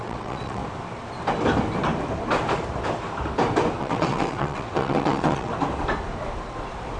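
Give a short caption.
Running sound inside the passenger car of a JR 205 series electric train: steady rolling noise.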